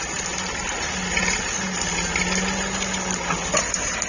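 Tractor-driven wheat thresher and its Massey Ferguson 240 tractor running: a steady mechanical drone with a constant hum, and a few sharp clicks near the end.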